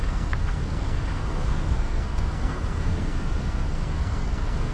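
Steady low rumble of a car, its engine and road noise, with a few faint brief clicks in the first second or so.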